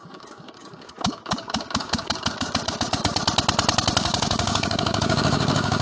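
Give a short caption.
16 hp KAM diesel 'Peter' engine starting.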